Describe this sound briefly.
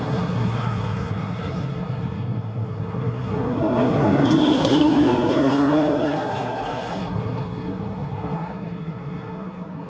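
Race car engines running hard as a string of cars passes one after another, their pitch rising and falling through gear changes, with about four loud swells as groups of cars go by.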